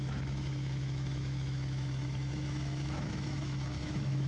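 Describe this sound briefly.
CAT mini excavator's diesel engine running steadily at working speed while the arm swings and dumps a load of stump roots into a truck bed. It is a constant, even drone.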